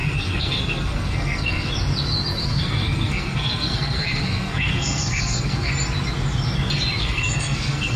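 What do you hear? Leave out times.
Small songbirds chirping and trilling continuously, played from a bird-feeder video through a television's speaker, over a steady low hum.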